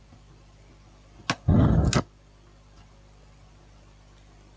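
Phone being handled on a workbench: one sharp click about one and a half seconds in, followed at once by a short, loud muffled rustle, over a low steady hum.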